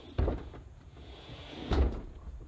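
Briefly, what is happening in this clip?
Plastic fishing kayak hull knocking and scraping as it is pushed into a van's cargo area: a string of knocks and thumps, a brief hiss of sliding.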